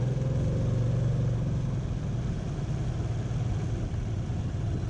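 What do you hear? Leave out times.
Motor scooter engine running steadily while riding, with road and wind noise.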